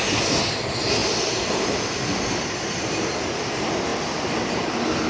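Tokaido Shinkansen bullet train running alongside the platform as it pulls into the station: a steady rushing noise of wheels and air.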